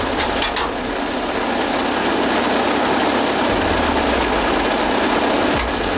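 Bobcat skid-steer loader's engine idling steadily.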